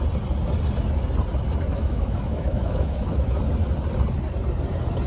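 Steady low rumble of a truck driving slowly across a gravel lot, heard from inside the cab: engine and tyre noise, with no sudden events.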